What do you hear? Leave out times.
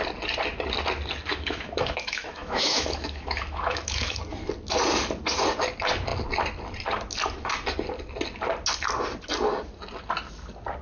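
Chapagetti black bean noodles in sauce and chili oil being mixed and eaten, with irregular wet, sticky squelching and slurping.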